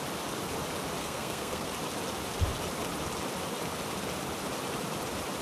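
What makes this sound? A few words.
thunderstorm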